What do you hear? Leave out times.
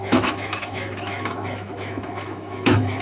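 Small plastic clicks and light rustling of wire-harness connectors being unplugged from a Samsung SCX-3201 printer's main circuit board, with three sharper clicks.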